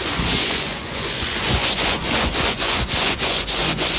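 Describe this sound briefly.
Fingertips rubbing and scratching through hair on the scalp during a head massage.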